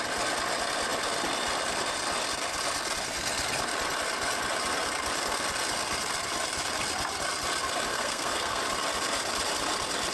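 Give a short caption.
Small belt-driven cast-iron grist mill grinding shelled corn into meal, a steady rattling grind. The hit-and-miss gas engine that drives it by a flat belt runs underneath.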